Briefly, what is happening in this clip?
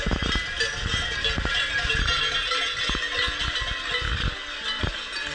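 Many large cowbells worn by running Klausen jangle and clang without a break, mixed with sharp knocks and thuds.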